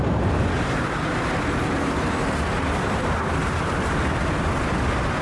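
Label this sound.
traffic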